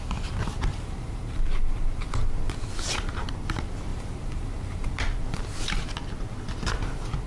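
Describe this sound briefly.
Tarot cards being handled and dealt onto a cloth-covered table: a string of sharp, irregular card snaps and flicks.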